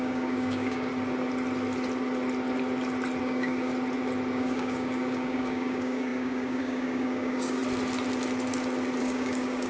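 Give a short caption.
Hot oil sizzling in a wok as cornflour-coated, marinated chicken pieces are dropped in one at a time to fry.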